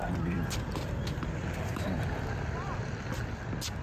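Tennis balls knocking on an outdoor hard court as a ball machine feeds them: they bounce and are struck by a racket. There are about four sharp knocks, the loudest about two seconds in.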